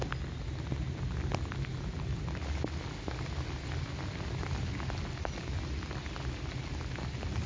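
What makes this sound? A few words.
rain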